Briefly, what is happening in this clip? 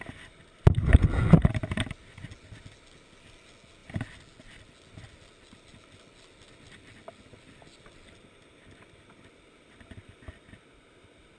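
Steady rush of river rapids, broken by loud bumps and rubbing close to the microphone.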